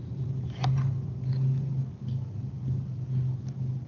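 A steady low hum picked up by an open microphone, with a few faint clicks, one about a second in and another near the end.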